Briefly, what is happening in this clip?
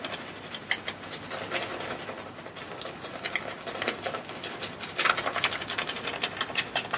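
Silvertip badger shaving brush scrubbing shaving-soap lather onto a stubbled face: a faint, continuous scratchy crackle of bristles and lather with many small clicks.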